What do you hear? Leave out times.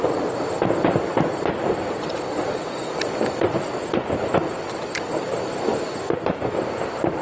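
Aerial fireworks display.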